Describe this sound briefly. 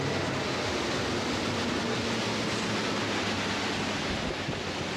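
Center-console motorboat running at speed.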